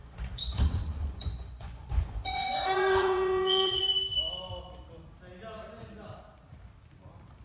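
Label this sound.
basketball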